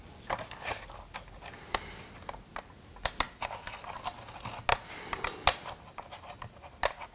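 Small, irregular clicks and taps of fingers handling a tiny magnetic vacuum-pipe coupler against the plastic body of a model railway coach while it is fiddled into place, a couple of dozen light ticks spread unevenly throughout.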